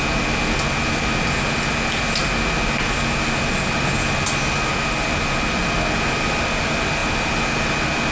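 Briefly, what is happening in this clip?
Steady room hiss with a faint high-pitched whine, broken by a few small sharp clicks and taps of small tools and pieces being handled on a worktable.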